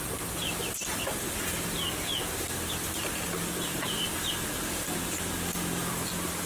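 Short bird chirps now and then, with a few sharp clicks over a low steady hum.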